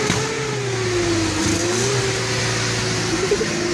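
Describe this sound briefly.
Small four-wheel-drive car's engine running at high revs.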